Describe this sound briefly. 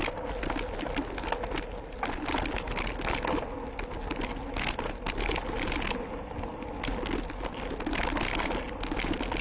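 Mountain bike rolling over a dirt trail, heard from the handlebars: steady tyre noise with a steady hum underneath, and frequent clicks, knocks and rattles as the bike jolts over roots and bumps.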